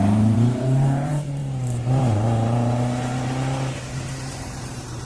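Classic rally car's engine revving at the time-trial start, held at steady revs with a brief dip about two seconds in, then fading near the end as the car moves off.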